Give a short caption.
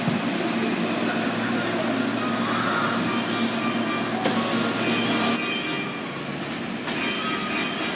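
Hankyu electric train running slowly past the platform close by: a continuous rumble with a steady low hum and regular clicks of the wheels over rail joints.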